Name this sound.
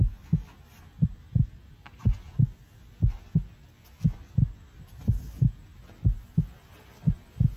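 heartbeat sound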